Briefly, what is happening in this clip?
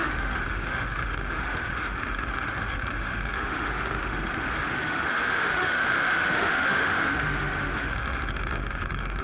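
Race car engine running hard at racing speed, heard from an on-board camera in the cockpit.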